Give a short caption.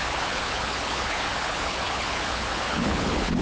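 Steady rain hiss.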